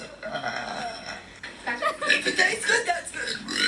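A girl burping, growing louder about halfway through.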